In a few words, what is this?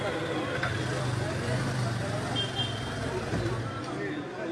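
motorcycle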